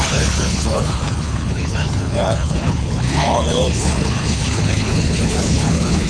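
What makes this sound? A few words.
car engine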